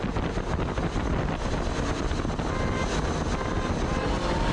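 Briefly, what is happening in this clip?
Car at highway speed heard from inside the cabin: a steady rush of wind and road noise.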